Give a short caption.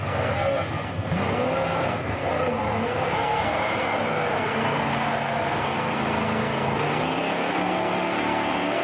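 Lifted square-body Chevrolet pickup engines revving hard through a mud bog pit, the pitch rising and falling again and again as the big tires spin and churn through mud and water.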